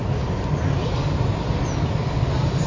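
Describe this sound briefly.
Steady low outdoor rumble with no distinct event standing out.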